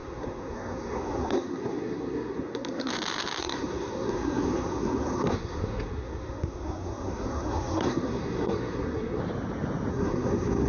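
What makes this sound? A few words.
fireworks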